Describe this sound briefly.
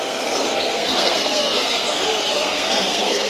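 Many caged coleiros (double-collared seedeaters) singing at once: a dense, continuous mass of quick chirps and trills.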